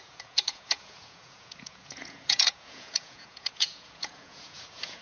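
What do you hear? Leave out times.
Brass .243 cartridges being thumbed down into the magazine of a Savage bolt-action rifle through the open action: a string of sharp metallic clicks and snaps at irregular intervals.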